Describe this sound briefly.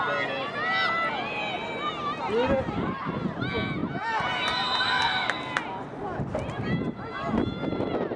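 Several players' voices shouting and calling out across an outdoor lacrosse field during play, overlapping in short calls.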